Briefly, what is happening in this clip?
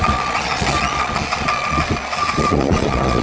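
Diesel engine of a Kenworth T300 tandem-axle gravel truck running as the truck manoeuvres.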